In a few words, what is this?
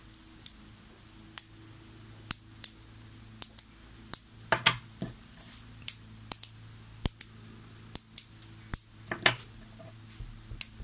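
magnets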